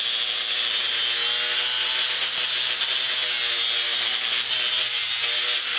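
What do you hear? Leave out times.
DeWalt 4.5-inch angle grinder with a flap disc grinding birch wood in a steady continuous grind. Its pitch wavers slightly as the pressure on the wood changes.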